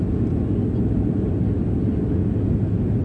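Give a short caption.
Boeing 737-700 engine and airflow noise heard from inside the aircraft during the landing, a steady low rumble.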